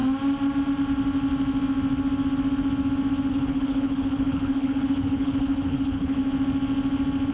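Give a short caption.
MJX Bugs 5W quadcopter's brushless motors and propellers running with a steady, loud whine, heard close up from the camera the drone carries.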